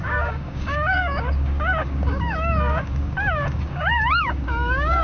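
Newborn puppies crying: a steady run of short, high-pitched squeaky whimpers, each rising and falling in pitch, two or three a second.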